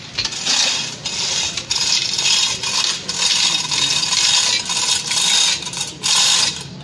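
Manual chain hoist rattling as its hand chain is pulled hand over hand, with the links clattering through the block and the ratchet clicking while it holds a Toyota 1KD diesel engine.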